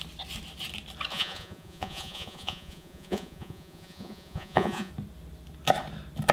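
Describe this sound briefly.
Chef's knife slicing a bell pepper into strips on a wooden cutting board.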